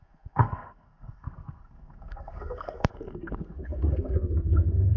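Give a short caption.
Underwater sound of a spearfisher swimming through dense waterweed: scattered scrapes and clicks as weed brushes the camera housing.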